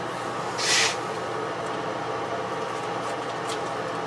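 Small exhaust fan of a plywood spray-paint booth running steadily with an even hum. About a second in there is a brief hiss.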